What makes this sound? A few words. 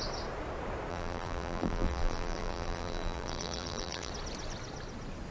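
songbird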